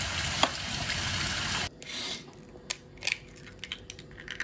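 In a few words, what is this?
egg cracking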